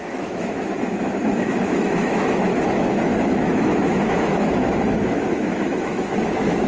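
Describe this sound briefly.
R68 subway train pulling into the station.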